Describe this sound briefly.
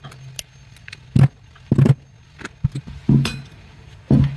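Small metal parts of a disassembled disc-detainer padlock clicking and clinking as the discs are worked out of the lock body.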